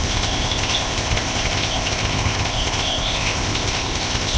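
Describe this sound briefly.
Small solar-panel-powered electric pump running steadily, driving a thin high-pressure water jet from a spray lance, with scattered high chirps over it.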